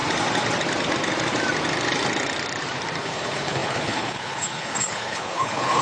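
Traffic noise of a jammed street: engines of a queue of stop-and-go cars running close by, a steady dense rumble.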